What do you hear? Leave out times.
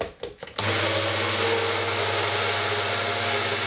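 Magic Bullet personal blender motor running steadily as it purées chopped green plantain with a little water.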